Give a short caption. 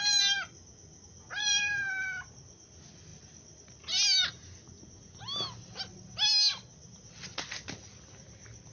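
Young kittens meowing again and again in short, high, rising-and-falling calls, some of them loud, over a steady high-pitched whine.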